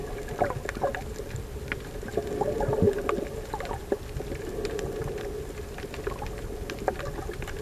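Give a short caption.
Underwater sound picked up by a camera in a waterproof housing: a muffled, low hum that swells and fades, with scattered irregular clicks and knocks.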